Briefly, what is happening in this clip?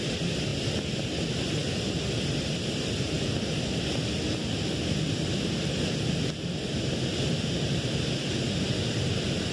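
Steady rushing of water: the continuous roar of a nearby waterfall mixed with falling rain.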